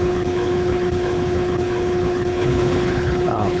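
Steady machine hum: a constant mid-pitched tone over an even hiss, unchanged throughout. A voice starts speaking near the end.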